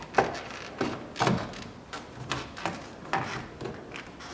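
Handling noises from a car door's rubber weather strip and plastic trim being worked into place at the window frame: a few scattered knocks and rubbing sounds, about one a second.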